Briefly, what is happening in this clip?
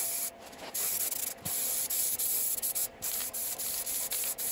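Aerosol spray can of black paint hissing faintly in long passes over a wooden chest, with a few brief breaks where the nozzle is let go.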